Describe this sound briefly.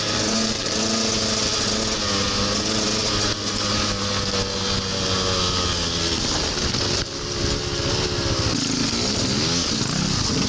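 Enduro motorcycle engine heard from on board the bike.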